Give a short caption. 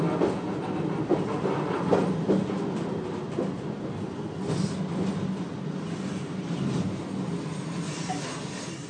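Tosa Electric Railway 700-series tram running, heard from aboard: its nose-suspended traction motors and gears give a steady hum, with wheels clicking over rail joints.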